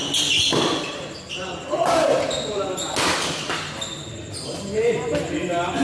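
Badminton rally in a sports hall: rackets striking the shuttlecock and shoes squeaking on the court, with a string of sharp hits early on and two loud hits about one and a half and three seconds in. Voices follow as the rally ends.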